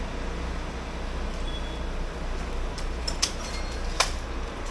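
A city bus engine idling steadily with a low hum, its door open at the stop. A brief high beep sounds about one and a half seconds in, and a few sharp clicks and knocks come near the end.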